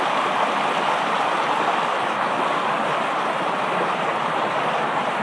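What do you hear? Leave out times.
Shallow rocky stream rushing steadily over stones.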